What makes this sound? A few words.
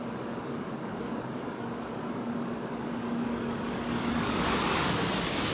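train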